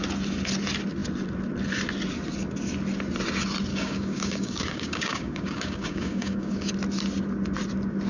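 Paper money and a clear vinyl binder cash pocket rustling and crinkling as bills are handled and slipped into the pocket. Scattered sharp crackles come throughout, the loudest about four and a half seconds in.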